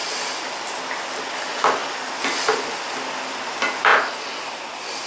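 A table knife spreading soft sausage spread on a slice of pumpernickel: quiet scraping with a few sharp clicks of the knife, the loudest about four seconds in.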